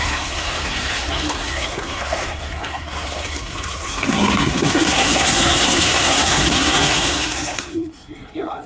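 Old aquarium water poured from a bucket into a toilet bowl, a steady splashing gush. It gets heavier about halfway through, then stops suddenly near the end.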